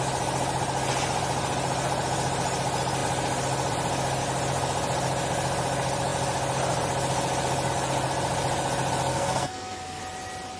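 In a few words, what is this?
hydraulic baler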